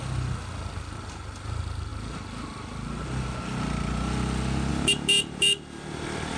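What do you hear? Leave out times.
Motorcycle riding along, its engine and the wind making a steady low rumble.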